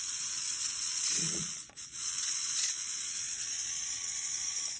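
Vex IQ smart motor driving the elevator lift's 12-tooth gears along the plastic linear track: a steady high whir of motor and gears, briefly cut about two seconds in.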